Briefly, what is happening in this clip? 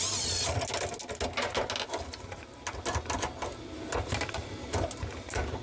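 Knocking, clicking and rattling of under-sink plumbing being worked loose by hand: plastic drain pipes and fittings knocked and twisted, with two longer scraping noises.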